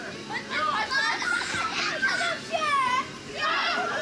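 Young children shouting and calling out in high, overlapping voices while playing a football match, with a louder burst of calls near the end.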